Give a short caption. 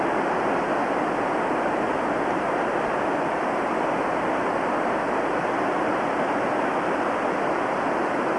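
Mountain stream rushing over rocks: a steady, unbroken hiss of running water.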